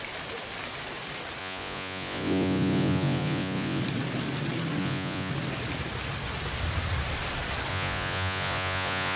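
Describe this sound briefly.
Rain-and-thunder soundtrack: a steady hiss of heavy rain.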